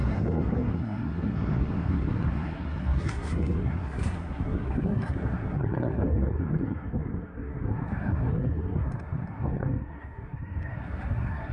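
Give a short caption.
Wind buffeting the microphone outdoors: a low, rumbling noise that rises and falls unevenly, with a few faint clicks from handling.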